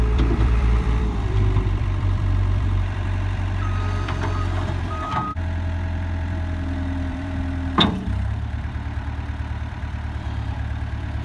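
Diesel engine of a 2004 Cat 257 rubber-track skid steer loader running steadily as the machine is driven, its note shifting a few times, with a single sharp knock about two-thirds of the way in.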